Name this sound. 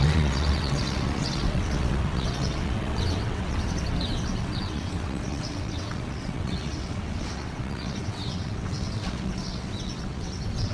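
vehicle engine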